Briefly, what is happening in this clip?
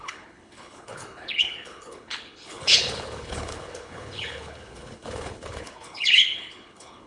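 Budgerigars chirping.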